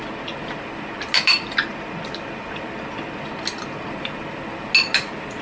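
A ceramic soup spoon clinking against a glass bowl of ginger-syrup dessert: a quick run of three ringing clinks about one and a half seconds in, and two more near five seconds.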